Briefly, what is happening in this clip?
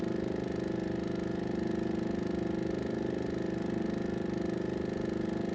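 A 16mm film projector running steadily: a constant motor hum with a fast, even flutter underneath.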